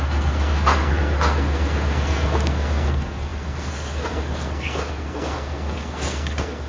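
Train of new CAF metro cars, hauled on delivery, rolling slowly past on railway track: a steady low hum with irregular wheel clicks and rail noise, easing a little about three seconds in.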